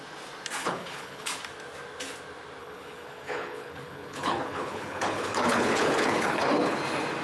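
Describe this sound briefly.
Passenger lift arriving at a floor: a few light clicks and knocks.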